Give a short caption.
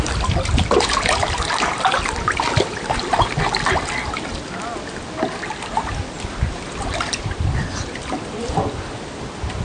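Pool water splashing and sloshing as a child slaps the surface with his hands and paddles in armbands.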